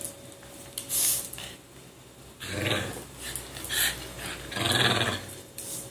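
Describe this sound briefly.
Small dogs play-growling at each other.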